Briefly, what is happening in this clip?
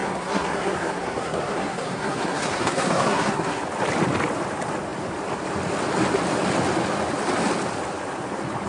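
Sea waves washing in.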